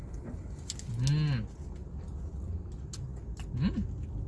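A man humming "mmm" with his mouth closed while chewing a bite of burger: a loud hum about a second in that rises and then falls in pitch, and a shorter one sweeping up and down near the end. Small clicks of chewing and mouth noise come in between.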